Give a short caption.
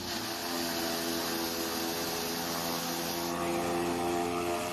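Electric-motor-driven chaff cutter running, its cutter drum and blower giving a steady, tonal machine drone that grows louder and wavers in pitch as watermelon and green maize stalks are fed through and chopped.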